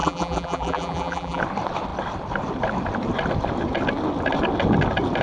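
Movement of a body-worn camera along a dry forest trail: quick clicks and knocks of footsteps and gear, with rustling noise on the microphone. The clicking thins out for a couple of seconds in the middle, then picks up again.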